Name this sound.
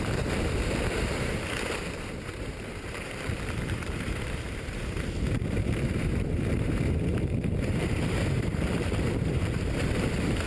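skiing wind noise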